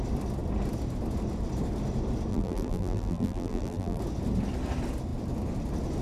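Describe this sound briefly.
Passenger train running at speed, heard from inside the carriage: a steady low rumble of wheels on rails and the car's running noise.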